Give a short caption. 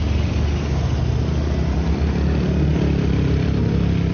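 Automatic motor scooters and cars climbing a steep hill, their engines running steadily under load, with a continuous wash of traffic noise.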